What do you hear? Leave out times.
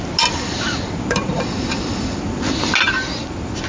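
Stainless steel canteen cup and its lid handled on a small gas canister stove: a few light metal clinks and knocks.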